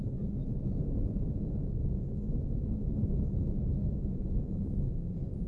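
Wind buffeting an action camera's microphone at the top of a tall chimney: a steady, unevenly gusting low rumble.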